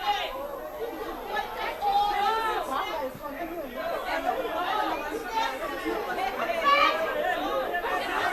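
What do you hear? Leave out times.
Indistinct chatter of many people talking at once, overlapping voices with no single speaker standing out, carrying in a large debating chamber.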